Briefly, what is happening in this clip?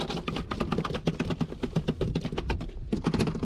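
Skipjack tuna beating its tail rapidly against the boat's deck: a fast, uneven run of taps and slaps, with a low rumble underneath.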